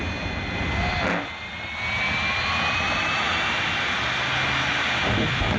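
Jet car's turbojet engine running loud on the start line with its afterburner lit. A high whine rises slowly in pitch through the noise, after a brief drop in level about a second in.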